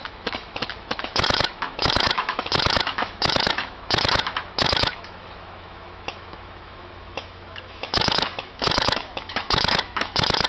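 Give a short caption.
SP-1 paintball marker firing in three-shot bursts.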